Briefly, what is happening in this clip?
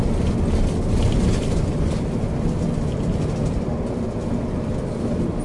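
Moving bus heard from inside the cabin: a steady low engine and road rumble with a thin, steady whine above it, and a few light rattles.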